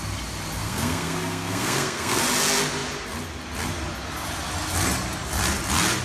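Monster truck's supercharged V8 revving hard in repeated bursts as it rears up into a wheelie, its pitch climbing about a second in.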